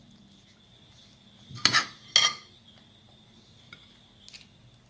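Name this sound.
spoon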